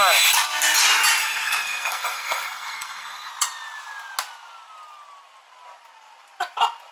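SawStop table saw cutting out suddenly, its running hum stopping at once, with a click about half a second in. A whine then falls steadily in pitch and fades over several seconds as the saw winds down, its safety brake having tripped. A few faint knocks come near the end.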